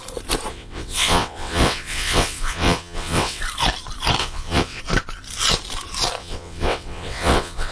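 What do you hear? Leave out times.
Thin balloon ice being cracked apart by hand and crunched in the mouth, close to a clip-on microphone: a dense, continuous run of sharp cracks and crunches.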